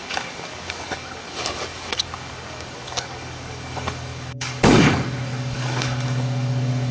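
A few faint clicks and rustles, then a single sudden loud bang a little after four and a half seconds in that rings briefly. A low droning tone with a steady pitch follows, swelling gently and holding, gong-like.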